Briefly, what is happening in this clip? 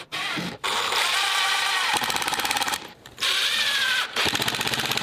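Cordless impact driver driving screws through plywood into the sides of a box, in several short bursts of rapid hammering with pauses between them.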